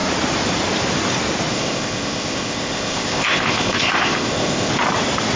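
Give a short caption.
Steady background hiss.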